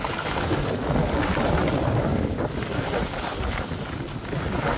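Wind buffeting the microphone as a skier moves down a snowy slope: an uneven, low rushing noise that swells and dips.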